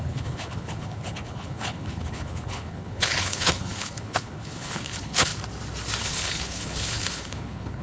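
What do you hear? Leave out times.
Sheets of paper rustling as the pages of a contract are handled, and a ballpoint pen scratching a signature onto paper, in irregular bursts with a few sharp clicks.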